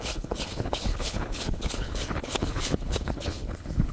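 Hands kneading and pressing a ball of dough on a floured wooden board, in an even rhythm of soft strokes, a few each second. The dough has reached the stage where it no longer sticks.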